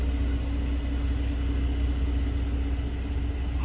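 A steady low rumble with a constant hum.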